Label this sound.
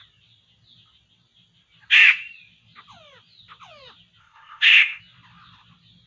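bird call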